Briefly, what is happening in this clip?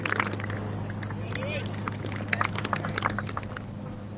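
Golf gallery applauding an approach shot that has landed on the green, with a few voices in the crowd.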